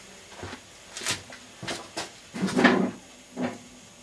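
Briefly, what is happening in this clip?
Loose metal parts and tools clattering and clinking as someone rummages through them: a handful of separate knocks and rattles.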